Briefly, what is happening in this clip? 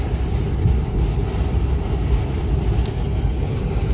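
Handling noise of a pistol being moved about.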